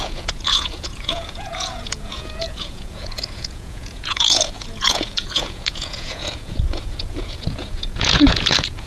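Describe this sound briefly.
A thin crisp chip being bitten and chewed close to the microphone.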